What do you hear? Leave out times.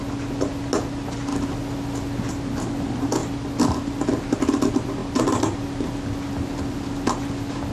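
Small metal clicks and light scraping as the aperture coupling of a Kodak Retina IIIc shutter is worked into place by hand, its tab being hooked into the fork. The ticks come irregularly.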